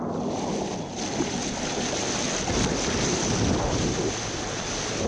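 Wind buffeting the microphone and water rushing past an electric hydrofoil surfboard (efoil) moving at speed on the lake.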